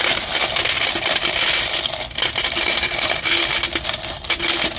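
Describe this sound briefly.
Smooth black pebbles poured into a concrete bowl, clattering in several pours.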